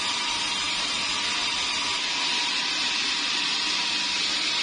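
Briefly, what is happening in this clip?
Large band sawmill running steadily as its blade saws a big pine log, a continuous even machine noise with a faint steady tone.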